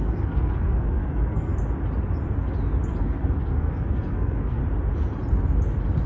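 Outdoor ambience: a steady, uneven low rumble, with faint high bird chirps scattered through it.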